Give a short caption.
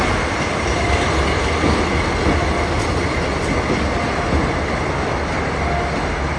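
Train of new subway cars riding on temporary bogies rolling past, the wheels knocking and clattering over rail joints and points.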